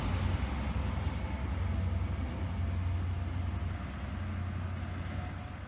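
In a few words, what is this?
diesel train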